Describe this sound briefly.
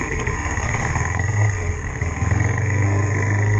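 Motorcycle engine running as it is ridden along a dirt trail, its pitch rising and falling again and again with the throttle, over a steady rush of noise.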